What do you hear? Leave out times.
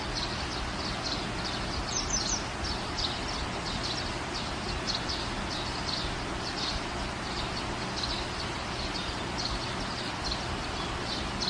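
Steady background noise with many small bird chirps throughout.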